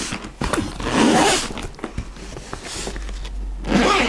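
The zipper of a hard-shell diamond painting storage case being pulled open to reach its lower compartment, with the case rubbing and scraping on a wooden table. Two stronger zip strokes, the louder about a second in and a shorter one near the end.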